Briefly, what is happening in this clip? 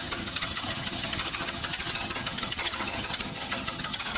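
Eggs sizzling on a steel teppanyaki griddle while a metal spatula scrapes and chops them against the plate in quick clicking strokes.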